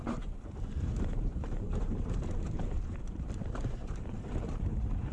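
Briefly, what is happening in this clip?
Mountain bike riding over sandstone slickrock: heavy wind buffeting on the microphone, with tyres rumbling over the rock and frequent small clicks and rattles from the bike.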